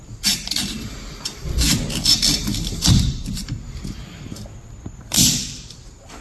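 Plastic clicks and rattles of a wiper blade being handled and fitted onto a wiper arm's hook. Sharper clicks come about halfway, and the loudest snap comes near the end.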